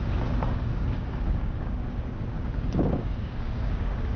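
Wind buffeting the microphone: a steady low rumble and hiss, with a brief louder bump about two and a half seconds in.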